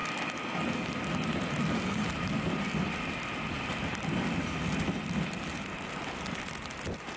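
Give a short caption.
Northern class 331 electric multiple unit moving.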